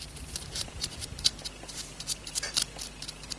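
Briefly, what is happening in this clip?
Art marker tip dabbing and rubbing on a crocheted flower centre.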